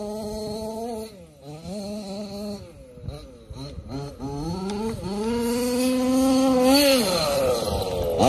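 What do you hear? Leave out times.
Petrol two-stroke engine (Zenoah G320) of a 1/5-scale Losi 5ive-T RC buggy with a silenced big-bore exhaust, revving up and down as it is driven.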